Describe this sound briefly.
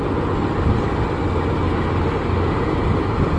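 Diesel-electric engine of a KAI CC206 locomotive running steadily close by, a low rumble with a constant hum.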